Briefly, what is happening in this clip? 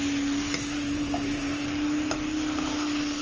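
Broccoli and carrots sizzling in a hot pan while being stirred with a wooden spatula, with a few sharp knocks of the spatula against the pan.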